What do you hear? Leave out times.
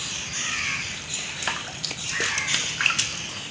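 Bare feet wading through a shallow muddy puddle, the water sloshing and splashing lightly with each step, while birds call in the background.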